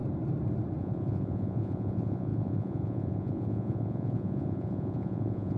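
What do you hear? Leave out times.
Steady cabin noise of a Lufthansa Boeing 747-8 in flight, heard inside the economy cabin: the low, even rush of airflow and its GE GEnx-2B turbofan engines, with no change through the whole stretch.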